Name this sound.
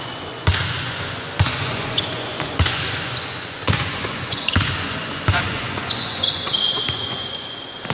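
basketball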